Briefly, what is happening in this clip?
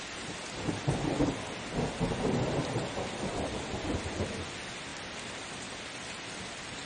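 Thunderstorm: steady rain with two rolls of thunder.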